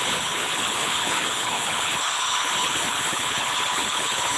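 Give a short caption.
Angle grinder running steadily with a high whine, its disc grinding rust off steel locking pliers.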